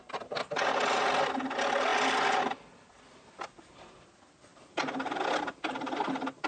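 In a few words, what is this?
sewing machine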